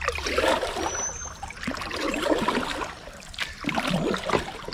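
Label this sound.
kayak paddle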